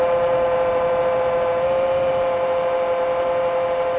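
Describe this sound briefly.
Chimera 7 long-range FPV quadcopter's motors and propellers running at a steady cruise.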